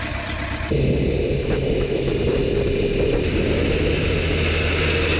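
Suzuki GSX-R600 inline-four sport bike running at a steady cruising speed, its engine hum mixed with wind rumble on the bike-mounted microphone; it comes in suddenly about half a second in.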